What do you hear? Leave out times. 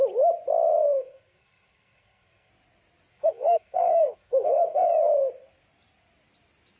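Spotted doves cooing.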